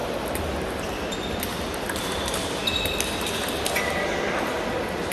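Table tennis balls clicking off bats and tables, irregular overlapping clicks from the near rally and many other tables, over a steady din in a large reverberant sports hall. A few short high squeaks come about one and a half to three and a half seconds in.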